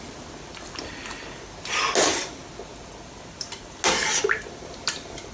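A metal spoon scooping through thick chili in a pot, fishing for pieces of cooked beef: two louder wet scrapes about one and a half and three and a half seconds in, with a few light clicks between them.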